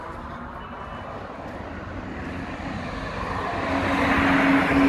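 A motor vehicle going by. Its engine and tyre noise grows louder from about two and a half seconds in, and a steady engine hum is heard in the second half.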